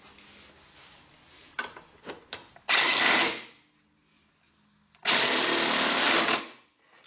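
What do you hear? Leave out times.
Cordless impact wrench hammering in three bursts as it drives a gear puller's forcing screw against a badly rusted, stubborn lawnmower blade adapter.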